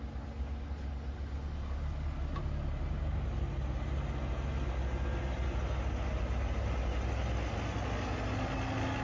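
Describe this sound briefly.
Heavy diesel earthmoving machinery running steadily: a Komatsu D58P crawler bulldozer working soil alongside a loaded dump truck.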